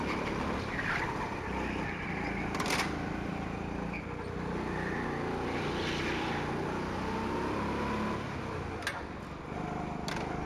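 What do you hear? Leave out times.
Honda 200cc kart engine running hard, its pitch rising and falling with throttle, with the tyres squealing through the corners.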